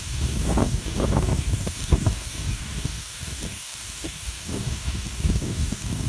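Canned diced tomatoes and their juice poured onto a hot Camp Chef flat-top griddle over browning beef, sizzling with a steady hiss and scattered crackles as the liquid turns to steam.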